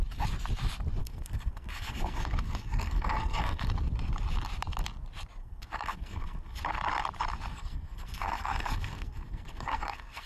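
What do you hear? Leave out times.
Wind buffeting the microphone, with scraping and knocking as the camera is handled and set down on stony gravel ground.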